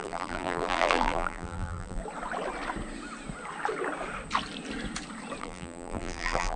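Shallow water sloshing and splashing in irregular swishes, with stronger splashes about a second in, about four and a half seconds in, and again near the end.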